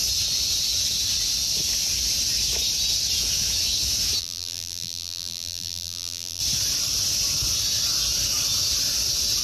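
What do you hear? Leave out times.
Chorus of summer insects: a steady, shrill, unbroken buzz.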